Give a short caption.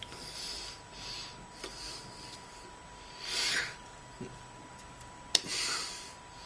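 Short, irregular breathy puffs and hand rustles from a man signing, with a few sharp clicks.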